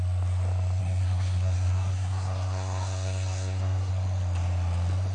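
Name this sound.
chainsaw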